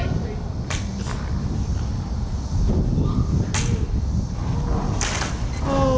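Sharp cracks of dueling lightsaber blades striking each other, four separate hits across a few seconds, over a steady low rumble.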